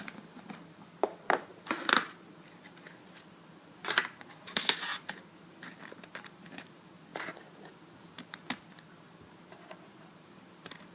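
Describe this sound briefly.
A clear plastic tray of acrylic press-on nails being handled: faint, irregular crinkles and clicks as the nails are picked out and set down on the table, in a few busier clusters.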